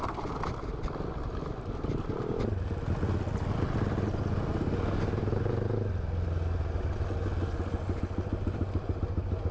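Motorcycle engine running while riding a rough dirt track. The engine note drops about two-thirds of the way through as the bike slows.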